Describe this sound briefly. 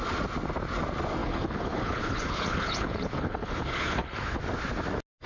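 Road vehicle on the move.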